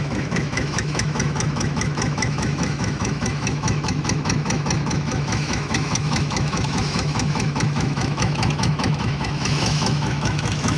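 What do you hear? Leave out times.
Fishing boat's engine running steadily with a fast, even beat.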